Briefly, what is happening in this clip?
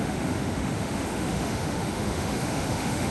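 Sea surf breaking and washing through the shallows, a steady rushing noise.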